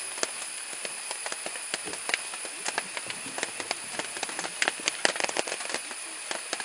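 Asian elephants tearing and chewing grass and leafy plants: a dense run of crackling and snapping of stems, busiest around five seconds in, over a steady high-pitched drone.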